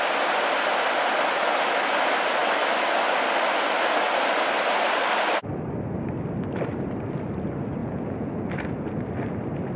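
River rapids rushing over boulders: a steady, full rush of white water. About five and a half seconds in it cuts abruptly to a low, rumbling rush of wind buffeting the microphone by the open river.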